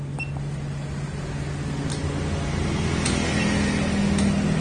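An engine running steadily, its hum rising a little in pitch and level after about three seconds. A short beep and a few sharp clicks come from the handheld diagnostic scan tool as its buttons are pressed.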